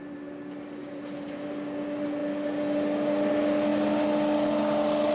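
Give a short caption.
Ski-Doo 850 two-stroke snowmobile at full throttle on a speed run. Its steady engine note grows louder as it approaches.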